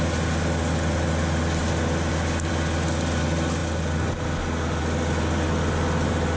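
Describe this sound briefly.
Kubota L4701 diesel tractor running under load while its J-Bar rotary cutter shreds brush, with sharp cracking and crunching of woody stems over the engine.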